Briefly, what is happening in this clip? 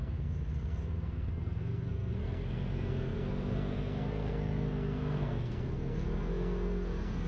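An off-road vehicle's engine running under changing throttle, its pitch rising and falling over a steady low rumble.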